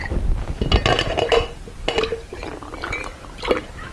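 A glass liquor bottle and a shaker tin being handled in a flair move, knocking and clicking together. The sharpest cluster of clicks comes about a second in, with lighter knocks scattered after it.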